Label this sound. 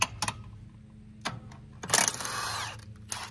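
impact wrench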